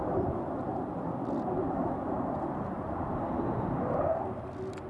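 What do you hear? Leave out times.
RAF Eurofighter Typhoon's twin jet engines on a low-level pass: a distant rumble with a steady whine building as it approaches.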